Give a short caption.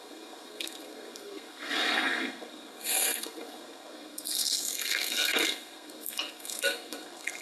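Soup being poured and ladled into ceramic bowls: the broth splashes and drips, with sharp clinks of the metal ladle and pot against the bowls.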